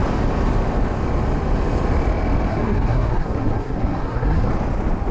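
Motorcycle on the move through traffic: steady wind rush on the microphone over engine and road noise.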